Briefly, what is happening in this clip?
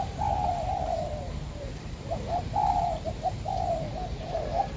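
Spotted doves cooing.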